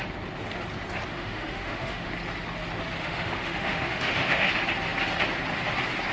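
Tipper semi-trailer unloading crushed stone: the tractor unit's diesel engine running steadily under a rushing, rattling slide of stone pouring out of the raised body, the rush growing louder about three and a half seconds in.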